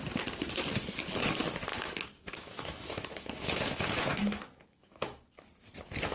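Crinkling and rustling of parcel packaging being handled and rummaged through, in dense crackly stretches with a brief pause about four and a half seconds in.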